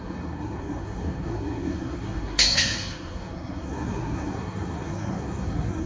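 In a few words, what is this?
clicker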